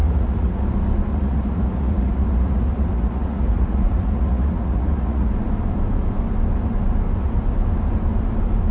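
Steady cabin noise of a 2020 GMC Sierra 1500 AT4 pickup cruising at highway speed: an even, low road-and-tyre rumble that does not change.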